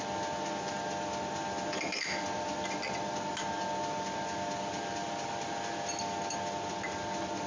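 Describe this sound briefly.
Steady hum of a running workshop machine, with a few sharp metallic clicks and taps as a steel bolt is pushed into the lathe chuck and clamped.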